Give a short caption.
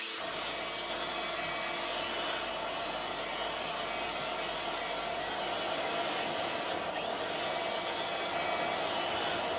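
Makita angle grinder spinning a homemade blower fan, running steadily at full speed and blowing torch-heated air.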